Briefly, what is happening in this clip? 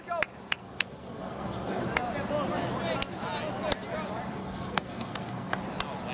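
Distant voices and chatter from players and spectators around a ball field.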